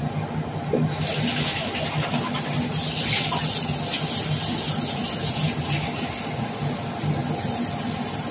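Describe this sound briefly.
Water running, as from a kitchen tap filling a container to add to the pot.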